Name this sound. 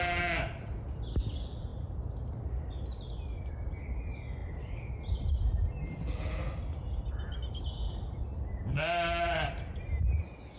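sheep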